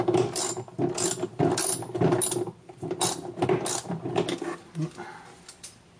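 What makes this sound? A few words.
ratchet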